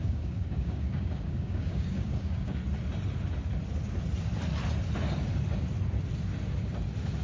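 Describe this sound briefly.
Freight train's covered hopper cars rolling past on the main line.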